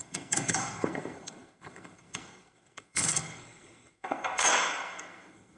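Small metal clicks and rattles from a lock cylinder and lockpicking tools being handled, in three bursts that each trail off, the last near the end the loudest.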